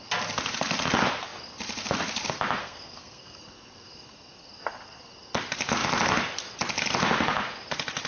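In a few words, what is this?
paintball gun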